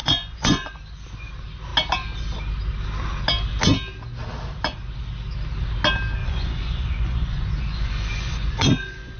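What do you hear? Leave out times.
Hammer tapping a metal driver to drive a new sealed ball bearing into the hub of a Suzuki V-Strom 1000 rear wheel, seating it. Irregular sharp metallic clinks, around twenty, a few louder ones ringing briefly.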